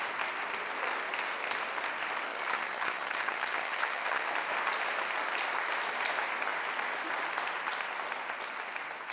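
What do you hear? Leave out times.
Audience applauding.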